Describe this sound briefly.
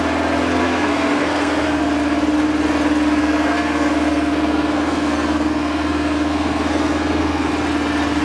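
Toyota 4Runner engine running steadily at low crawling speed on a dirt road, a continuous drone with road noise underneath.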